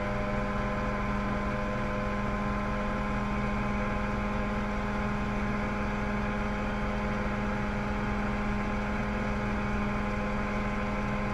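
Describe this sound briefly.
Mosquito ultralight helicopter's engine and rotor running steadily in cruise flight, heard from inside the cockpit as a constant drone.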